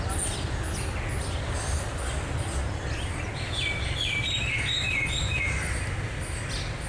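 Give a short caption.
Outdoor ambience with birds calling: scattered short high calls.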